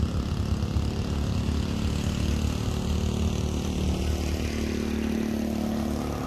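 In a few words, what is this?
tractor engine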